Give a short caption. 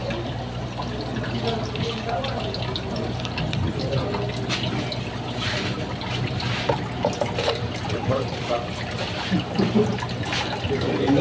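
Water bubbling and splashing in an aquarium as air from a sponge filter's lift tube breaks the surface, in irregular pops over a steady low hum.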